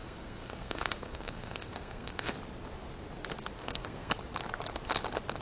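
A small candy powder packet crinkling and being torn open by hand: a string of faint crackles and short rips.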